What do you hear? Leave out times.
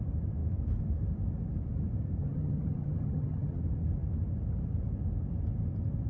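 Steady low rumble inside the cabin of an Airbus A319-132 airliner, its IAE V2500 turbofan engines running.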